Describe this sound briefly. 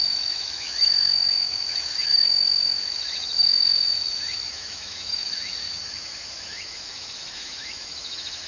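A chorus of autumn insects singing.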